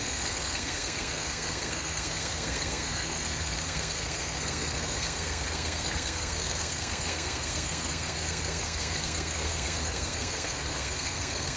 Sound effects > Natural elements and explosions
A river and small falls. Looped. Recorded at Bass Pro Shops.